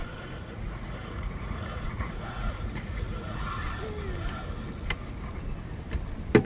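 Wind rumbling on an open action-camera microphone over open water. A sharp knock about six and a half seconds in, with a fainter click a second and a half before it.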